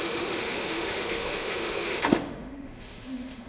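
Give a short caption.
A metal bucket knocks against a ceramic sink a few times.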